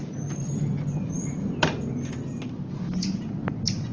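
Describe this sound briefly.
Marmosets calling.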